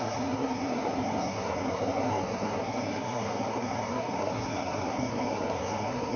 Recordist: Saso Puckovski
Description: Outdoor ventilation spot, near a ping pong table, behind the building. Industrial sound and ping pong game in the background. Recorded with ZOOM H2N Handy Recorder.
Nida, Lithuania, August 2016